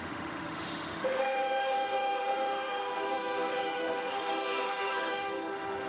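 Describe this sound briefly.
A CSX ES44DC diesel locomotive sounding its multi-tone air horn in the grade-crossing pattern.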